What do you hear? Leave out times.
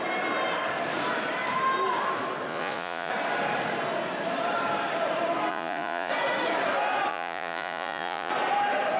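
Dodgeballs thrown and bouncing, with many sharp smacks on the gym floor and walls, echoing in a large hall. Indistinct shouting from players and onlookers runs underneath.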